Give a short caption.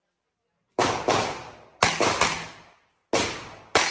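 Pistol shots fired rapidly outdoors in quick pairs and strings of three or four, about twenty in all, each with a short echo, as a practical-shooting competitor works through a stage.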